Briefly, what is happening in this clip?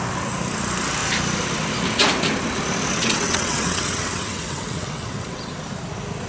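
Street traffic: a car's engine running as it drives past close by, over steady outdoor noise, with a few sharp clicks.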